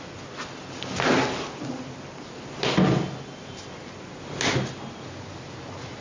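Three sudden thuds about a second and a half apart as a chiropractor tugs sharply on a lying patient's leg, gripped at the ankle, in a leg-traction adjustment; the second is the loudest.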